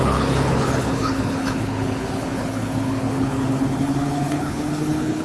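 A large vehicle's engine runs steadily as a low droning hum. Over the last couple of seconds its pitch rises slowly.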